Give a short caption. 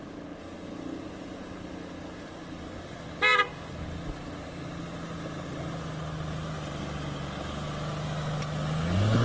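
A Toyota Land Cruiser 80-series engine pulling steadily as the 4x4 wades through a shallow river, growing louder as it comes closer, with water splashing around the wheels.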